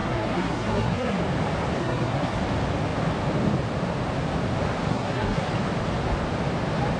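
Whitewater rapid rushing steadily, a constant, even noise of churning river water.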